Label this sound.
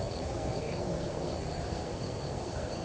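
insect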